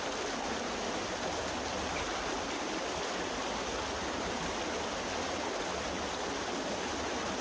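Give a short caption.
Steady rush of flowing water from a stream, even and unbroken.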